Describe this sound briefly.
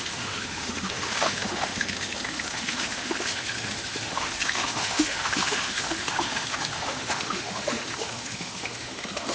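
Water trickling and splashing steadily, with many small irregular clicks and splashes through it.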